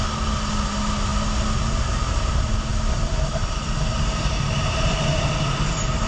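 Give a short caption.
Jet ski engine running at speed with the rush of water and wind.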